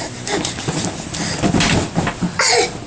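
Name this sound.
child voice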